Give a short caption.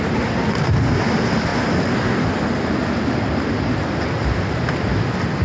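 Steady rush of a small waterfall and rapids pouring over rocks into a river pool.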